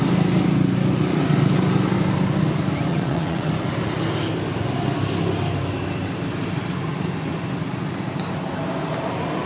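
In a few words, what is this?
vehicle engine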